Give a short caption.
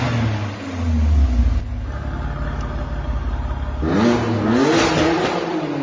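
BMW F82 M4's twin-turbo 3.0-litre straight-six revved again and again at a standstill through an Armytrix valved cat-back exhaust.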